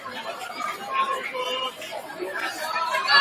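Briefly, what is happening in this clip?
Indistinct chatter of spectators in a crowded school gymnasium: many overlapping voices, none clear.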